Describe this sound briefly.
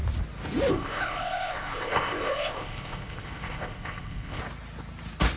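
Camping gear being handled in and around a tent: soft knocks.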